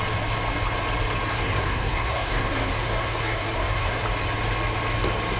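Electric tilt-head stand mixer running steadily as it beats cream cheese in its glass bowl: an even motor whir with a thin steady whine.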